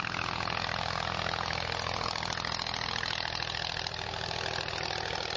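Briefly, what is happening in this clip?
Curtiss-Wright CW-1 Junior's small pusher aero engine running steadily at full power as the plane takes off and climbs out.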